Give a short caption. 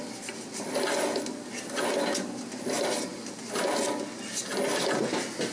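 Lathe threading tool cutting an internal thread in brass as the spindle is turned by hand.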